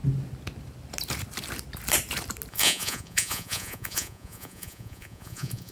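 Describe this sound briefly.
Glossy glitter slime squeezed and folded in the hands, giving wet, sticky crackles and pops.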